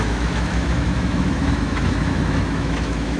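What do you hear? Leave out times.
Diesel engine of a Caterpillar E120B hydraulic excavator running steadily under load as the machine digs and swings.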